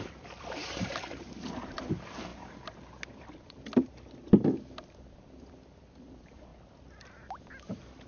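Water sloshing against a small boat, then two loud splashes about four seconds in as a hooked grouper thrashes at the surface on a handline.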